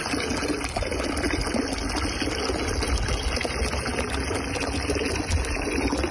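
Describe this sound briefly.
Water running and trickling steadily, a light pouring splash with no let-up.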